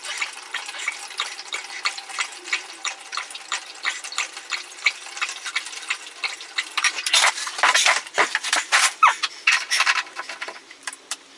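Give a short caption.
Diesel being poured into the diesel heater's white plastic fuel tank.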